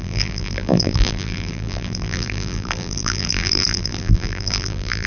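Shih Tzu–Bichon Frise puppy moving about and nosing at the microphone: scattered soft clicks and rustles, with two dull knocks, about a second in and again later on.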